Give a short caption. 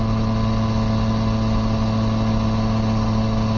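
Yamaha MT-09 Tracer's inline three-cylinder engine running through an Akrapovic exhaust, holding a steady engine speed with no gear changes or revving. Wind noise sits underneath it.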